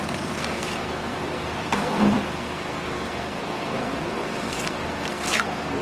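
Small trowel scraping and spreading wet cement over wire mesh: a knock about two seconds in and a couple of short scrapes near the end, over a steady background hiss.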